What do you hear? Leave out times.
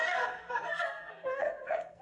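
Hard laughter: loud voiced bursts.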